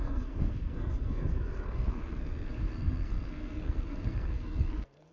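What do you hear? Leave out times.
Mountain bike riding fast down a steep, rough desert trail: a loud, constant clatter of tyres over rock and gravel, with rattling and knocking from the bike.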